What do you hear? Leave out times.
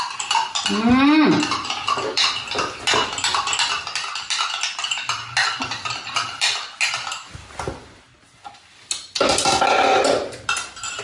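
Teaspoon stirring in a ceramic mug, many light clinks and taps of metal on the cup.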